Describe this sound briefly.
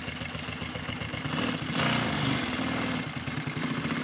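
Two-needle compound-feed industrial sewing machine stitching heavy red canvas, running in a fast, even rhythm.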